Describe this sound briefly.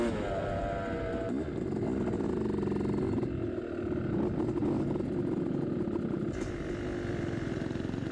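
Dirt bike engine under way.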